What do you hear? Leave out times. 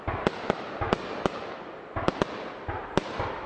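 Starmine fireworks barrage.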